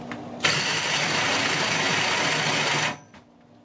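Cordless drill driving a 1½-inch Milwaukee Hole Dozer hole saw into thick metal pipe. A loud, harsh cutting noise starts about half a second in and stops abruptly about two and a half seconds later.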